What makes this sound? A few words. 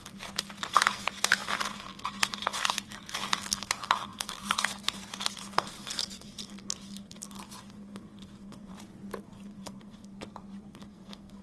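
chewing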